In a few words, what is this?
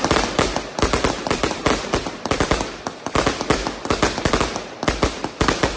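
fireworks cake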